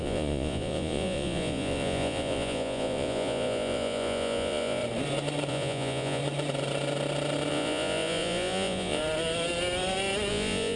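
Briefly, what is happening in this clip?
Racing kart's two-stroke engine heard onboard at speed, its pitch rising on the straights and falling as it slows for corners.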